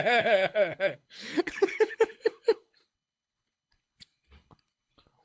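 A man laughing hard in quick repeated 'ha-ha' pulses, loud at first and then breaking into shorter giggles for about three seconds. After that it falls quiet except for a few faint mouth sounds as he bites into a burger.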